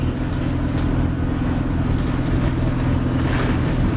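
Steady drone of an Alexander Dennis Enviro200 bus's engine heard from inside the passenger cabin while under way, with road noise and cabin rattles over it.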